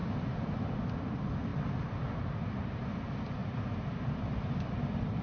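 Steady low roar of ocean surf breaking on the beach, with a few faint ticks.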